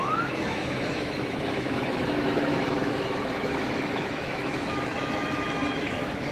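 Motorboat engines running steadily on the water as cruisers pass, with a short rising whistle just after the start.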